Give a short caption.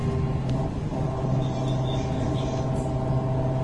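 City bus engine running as the bus drives along, heard from inside the cabin.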